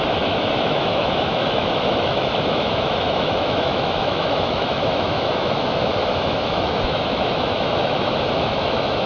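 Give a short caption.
Waterfall water rushing steadily, an even, unbroken wash of noise.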